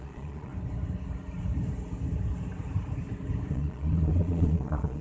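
Fishing boat's inboard engine running steadily while the boat is underway, a low continuous rumble.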